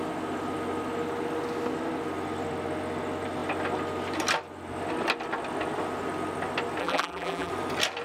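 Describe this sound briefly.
Kubota mini excavator's diesel engine running steadily under load, with several sharp knocks as the bucket digs and scrapes through rocky soil.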